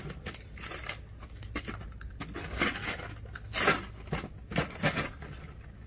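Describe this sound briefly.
Tweezers and a fork scraping, tapping and picking at small items on a foil-lined aluminium tray, the foil crinkling.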